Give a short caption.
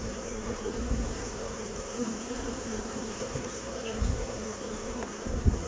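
Honey bees buzzing over an opened hive, a steady hum.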